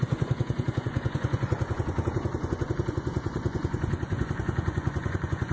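Ice Bear 150cc trike's single-cylinder scooter engine idling steadily, with an even putter of about ten beats a second.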